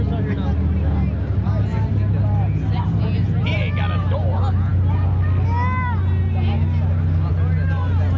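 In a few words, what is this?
car engine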